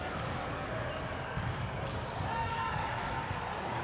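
Ball bouncing and smacking on a hard gym floor, with voices chattering and echoing in a large hall; sharp hits come about two and three seconds in.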